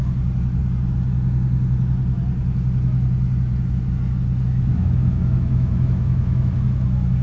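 Steady low engine hum, unchanging apart from a slight shift about five seconds in.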